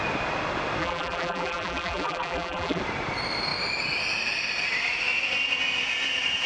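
Steel wheels of a Trenitalia passenger train squealing as the coaches roll slowly along the station track. A steady high squeal runs throughout; about three seconds in a second, higher squeal joins and the sound grows louder.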